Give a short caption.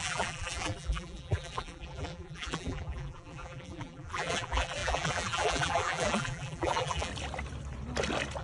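Labrador wading and pawing through shallow lake water, its legs splashing and sloshing in uneven bursts, with two quieter lulls.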